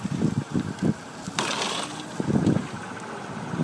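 Car fire heard close up: the flames burn with an irregular low rumbling, and a brief hiss comes about one and a half seconds in.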